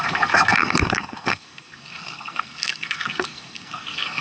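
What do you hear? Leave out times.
Kayak paddle working the water: splashing and trickling as the blades dip and drip, with many small splashes.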